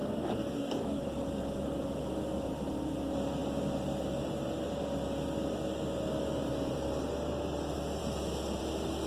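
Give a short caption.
Kobelco SK135SR excavator's diesel engine running at a low, steady idle.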